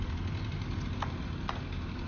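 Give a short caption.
A chainsaw cutting wood.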